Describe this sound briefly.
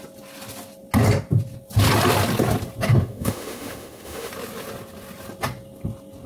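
Pots and dishes being washed in a kitchen sink: a sponge scrubbing, with intermittent knocks and clatter of metal cookware against the sink.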